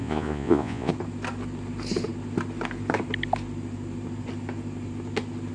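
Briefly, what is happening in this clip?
Kittens pawing and clambering on a cardboard shoebox: scattered light taps and a few brief scratches, over a steady low mechanical hum.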